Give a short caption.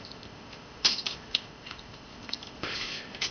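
Metal spoon and fork clicking and scraping against blood cockle shells and a metal tray, a quick irregular run of sharp clinks and ticks.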